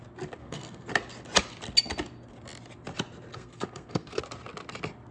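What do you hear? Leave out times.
Hands handling a cardboard diecast model box and its plastic tray over a low steady hum.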